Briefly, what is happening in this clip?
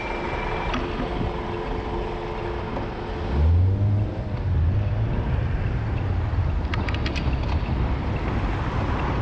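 Wind rushing over the microphone on a moving bicycle, with city street traffic underneath.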